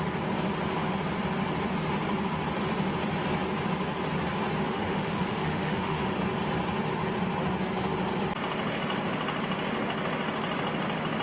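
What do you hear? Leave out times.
Small 8 PK single-cylinder diesel engine running steadily and driving a belt-driven peanut shelling machine under load, with the machine's rattle mixed into the engine noise.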